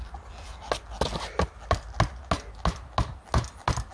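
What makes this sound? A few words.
mallet and chisel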